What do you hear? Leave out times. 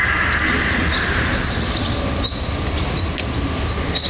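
Winter outdoor ambience: a steady low background rumble.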